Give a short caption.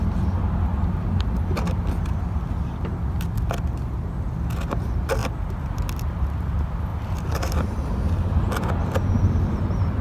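Flathead screwdriver scraping and clicking against a rubber fuel-tank grommet and the plastic tank as the grommet is pried out, in scattered irregular clicks.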